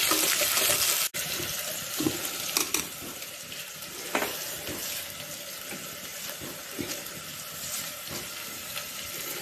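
Chopped onions sizzling in hot oil in a steel pot: a steady hiss that drops off suddenly about a second in and carries on quieter, with a few light clicks and knocks.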